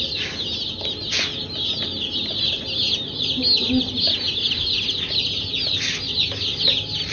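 A crowd of baby chicks peeping without pause, a dense chorus of many short, high cheeps, with a few sharp taps among them.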